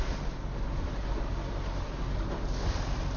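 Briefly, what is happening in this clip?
Twin 150 hp outboard motors running steadily at trolling speed, under the rush of the boat's churning wake and gusts of wind on the microphone.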